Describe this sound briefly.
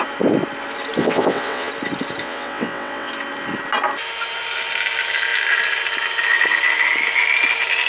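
A few clicks and knocks of handling.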